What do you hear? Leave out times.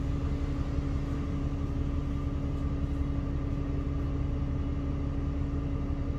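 Alexander Dennis Enviro200 MMC single-deck bus idling at a stop, heard from inside the passenger saloon: a steady diesel rumble with a constant hum that does not change.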